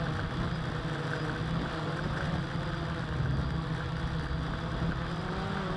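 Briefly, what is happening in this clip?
WLtoys V303 Seeker quadcopter's motors and propellers buzzing steadily, heard up close from the drone's own camera, the pitch wavering as the motor speeds change in flight.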